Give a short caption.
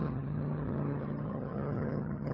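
Go-kart's Predator 212 single-cylinder four-stroke engine.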